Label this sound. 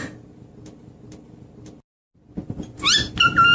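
cockatiel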